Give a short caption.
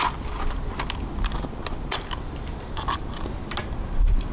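A cardboard matchbox being handled and its drawer slid open.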